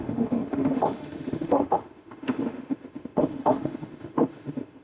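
A few light, irregularly spaced taps and knocks of a stylus on an interactive touchscreen whiteboard as tool menus are selected.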